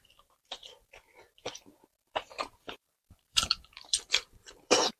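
A person biting and chewing a large piece of cooked squid coated in spicy sambal: a string of irregular bites and chews, loudest about three and a half seconds in and again just before the end.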